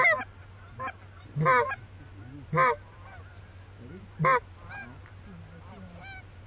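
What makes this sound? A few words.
goose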